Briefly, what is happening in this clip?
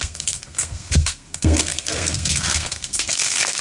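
Clear plastic cellophane packets crinkling and stacks of small paper cards and memo sheets rustling and flicking as they are handled and leafed through.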